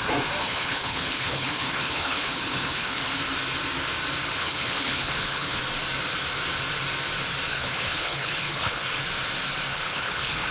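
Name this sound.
steam locomotive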